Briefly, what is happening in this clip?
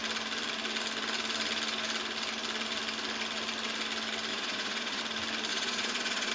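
Movie film projector running: a steady mechanical whirr and clatter with a constant low hum, unchanging throughout.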